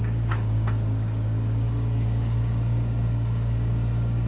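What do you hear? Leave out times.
Caterpillar 305 mini excavator's diesel engine running steadily as the arm works, with scattered knocks and rattles from the steel rake teeth dragging through soil and brush.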